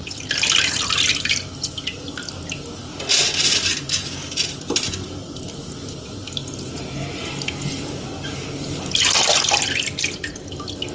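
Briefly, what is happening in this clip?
Wet, water-soaked vermicelli being scooped out of a dish of water by hand and dropped into a couscoussier steamer basket, water dripping and splashing back into the dish.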